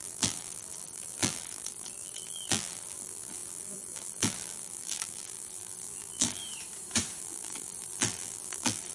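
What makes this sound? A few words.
insects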